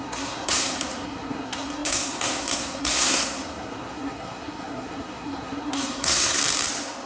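MIG welder tack-welding a steel flare onto a car fender: short bursts of arc, several in the first three and a half seconds, a longer one about six seconds in and another just before the end, over a steady low hum.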